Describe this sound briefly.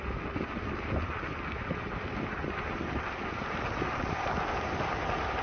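Kaabo Wolf Warrior electric scooter riding along a concrete footpath: a faint motor whine that wavers slightly in pitch, under steady wind noise on the microphone and frequent small knocks and rattles from the ride.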